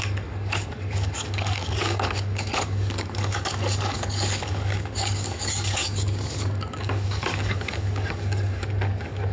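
A small cardboard toy box being handled and worked to free a collector card stuck inside: scattered clicks, taps and scraping rustles of cardboard. A steady low hum runs underneath.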